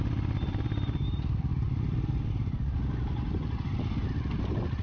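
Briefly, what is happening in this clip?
Royal Enfield Scram 411's single-cylinder engine running steadily as the bike is ridden over rough grass and dirt, with a few sharp knocks and clatters from the bike over the bumps.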